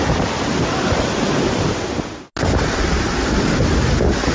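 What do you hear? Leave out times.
Hurricane wind gusting and buffeting the microphone over a steady roar of wind-driven rain.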